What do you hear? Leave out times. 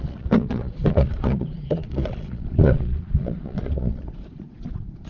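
Knocks, clunks and clatter of a person moving about and handling gear aboard a small fiberglass boat.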